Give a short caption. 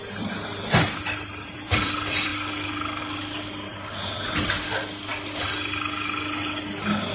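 A paper plate making machine humming steadily while sheets of silver-laminated paper are handled and fed into its dies, with frequent crinkling rustles and occasional clanks of the press.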